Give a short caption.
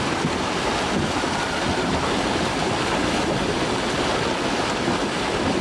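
High water pouring over a wooden weir into a churning pool: a loud, steady rush of falling water.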